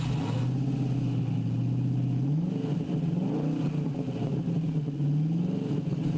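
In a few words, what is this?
car engine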